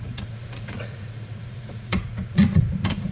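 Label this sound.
wiring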